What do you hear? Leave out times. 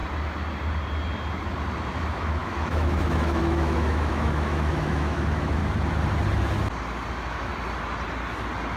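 Distant jet airliner's engines at takeoff power during its takeoff roll: a steady roar over a deep rumble.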